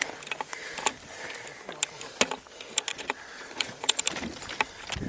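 Irregular clicks and rattles of gear knocking against an airsoft replica rifle and its mounted camera as the player carries it and moves.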